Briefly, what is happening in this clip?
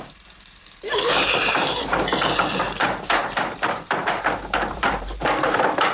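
Horror-film soundtrack played from a DVD surround track: a sledgehammer-attack scene, with a quick run of knocks, thuds and scrapes over a low hum.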